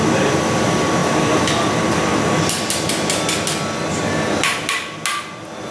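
Steady roar of a glassblowing gas torch's flame, with a quick run of sharp taps about two and a half seconds in and three louder knocks about four and a half seconds in. The roar drops away after the knocks.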